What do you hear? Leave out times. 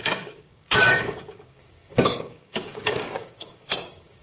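Metallic clanks from a steel steering tie rod being worked in a vise: two hard ringing strikes.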